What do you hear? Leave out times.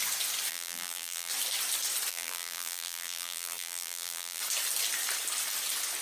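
Gentle, steady rain: an even hiss with scattered sharper ticks of individual drops landing close by.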